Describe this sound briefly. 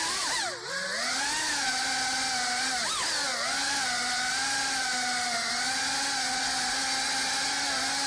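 GEPRC Cinelog 35 cinewhoop drone in fast flight: its brushless motors and ducted 3.5-inch propellers make a loud buzz that wavers up and down in pitch with the throttle.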